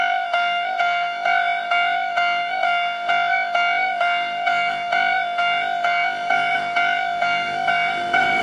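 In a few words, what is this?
level crossing and train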